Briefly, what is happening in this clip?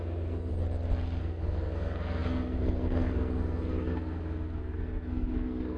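Britten-Norman BN-2 Islander's twin propeller engines being run up to full power for takeoff.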